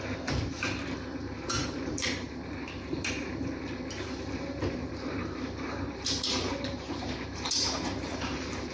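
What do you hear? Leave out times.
Close-up eating sounds of fufu and banga soup eaten by hand: chewing, wet lip smacks and mouth clicks, with fingers squelching in a soup bowl. Sharp clicks come at irregular intervals.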